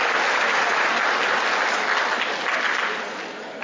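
Audience applauding, a dense steady clapping that dies away over the last second.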